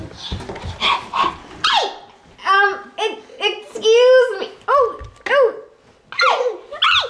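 A toddler's high-pitched wordless vocalising: a run of short squeals that rise and fall, packed into the second half, after a few soft thumps early on.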